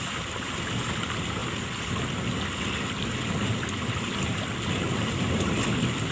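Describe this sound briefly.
Wind buffeting the microphone: a steady low rumble with no clear rhythm.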